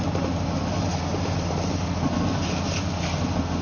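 Sugar syrup boiling hard in a steel pot on a gas stove: a steady low rumble with a hiss of bubbling.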